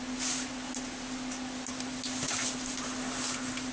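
Small plastic kit scissors snipping at gummy candy hair: three sharp clicks about a second apart, with softer handling noises between them. A faint steady hum lies underneath.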